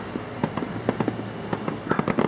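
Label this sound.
fireworks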